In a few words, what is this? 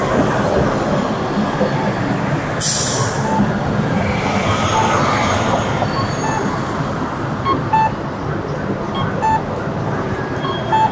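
street traffic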